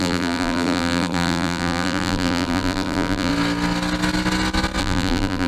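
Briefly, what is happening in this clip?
Ford Coyote 5.0 V8 in an F-150 accelerating hard through several upshifts, heard from inside the cab.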